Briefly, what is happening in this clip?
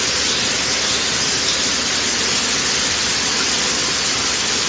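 Water spilling over a small concrete weir, a steady even rush with no breaks.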